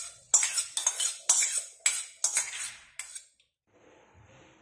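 Metal kitchen utensils clinking: about seven sharp, ringing strikes roughly half a second apart, stopping about three and a half seconds in, followed by faint room noise.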